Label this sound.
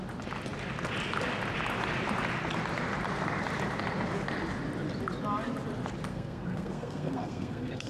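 applause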